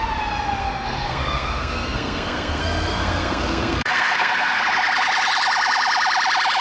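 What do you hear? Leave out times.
Police car siren on a slow wail.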